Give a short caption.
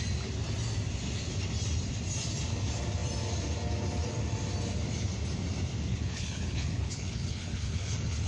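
Freight train cars rolling through a grade crossing: a steady rumble and clatter of steel wheels on the rails as tank cars and boxcars pass.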